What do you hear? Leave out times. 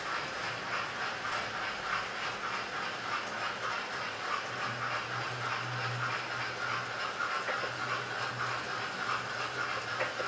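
Model trains running on a layout: a steady, rapid rhythmic clicking of wheels and mechanisms on the track.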